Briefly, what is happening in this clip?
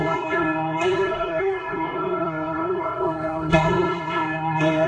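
A large cathedral bell swinging full circle (Spanish volteo).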